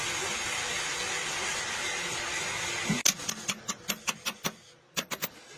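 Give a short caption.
Steady hiss.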